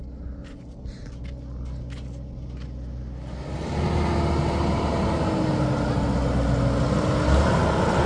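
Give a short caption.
A motor vehicle's engine and rumble.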